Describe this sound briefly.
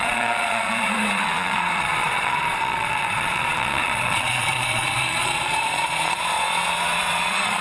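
A racing motorcycle's engine at race pace, recorded on the bike itself.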